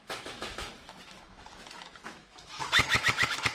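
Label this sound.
airsoft gun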